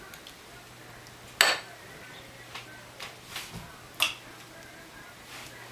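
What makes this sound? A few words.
spoon and bowl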